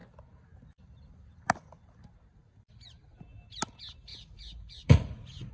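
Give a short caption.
Cricket bat striking the ball in net practice: a series of about seven sharp cracks spread over the stretch.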